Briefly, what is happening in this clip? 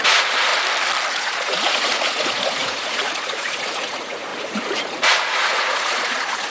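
Rainbow trout thrashing at the water surface in a feeding frenzy: continuous splashing and churning.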